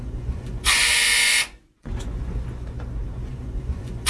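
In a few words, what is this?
tumble dryer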